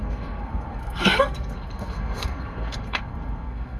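Eating sounds from chopsticks and a plastic food tub: a few short sharp clicks, with a brief rising vocal sound about a second in, over a low steady rumble.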